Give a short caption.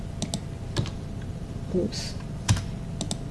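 Computer keyboard keys tapped in short, irregular runs as small numbers are typed into form fields.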